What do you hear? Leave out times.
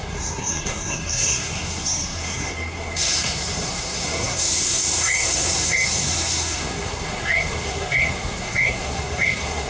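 Tram standing still: a steady low hum.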